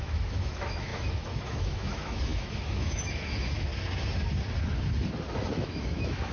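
Freight train of CSX aluminum coal gondolas rolling past close by: a steady low rumble and rattle of steel wheels on the rails. Short, faint high wheel squeals and the odd knock come through it.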